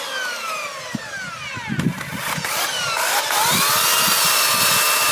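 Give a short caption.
A 2200-watt electric chainsaw's motor whines as it runs and cuts firewood logs.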